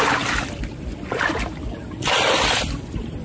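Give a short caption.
Muddy water sloshing and splashing as a plastic bucket is dipped into a shallow puddle and emptied, in several separate bursts.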